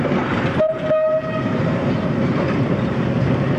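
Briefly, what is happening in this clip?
Electric interurban train running with a steady rumble and hum, sounding short horn toots.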